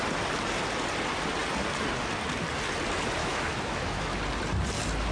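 Steady soft wash of a calm sea lapping over a rocky shore. About four and a half seconds in, a bump on the microphone, followed by a low rumble.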